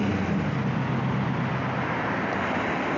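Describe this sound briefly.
Road traffic.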